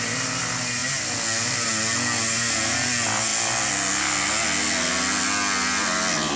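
Dirt bike engine working hard up a steep dirt-trail climb, its revs rising and falling as the rider gets on and off the throttle. It grows louder as the bike comes up toward the listener.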